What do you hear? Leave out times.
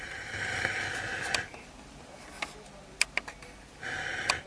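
Stock Ford Ranger car radio being tuned step by step up the medium-wave band.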